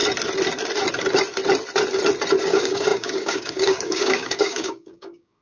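A flat utensil stirring cold milk and sugar in a steel pot, scraping and clicking against the metal as the sugar is mixed in. It stops a little after four and a half seconds in.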